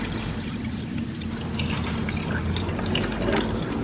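Water pouring in a steady stream from a glass carafe into the water reservoir of a drip coffee maker.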